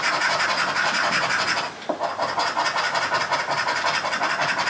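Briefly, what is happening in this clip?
Scratching the coating off a scratch card's play panel in quick, rasping strokes.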